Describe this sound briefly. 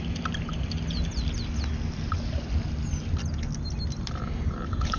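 Wind rumbling on an outdoor camera microphone, with scattered small clicks.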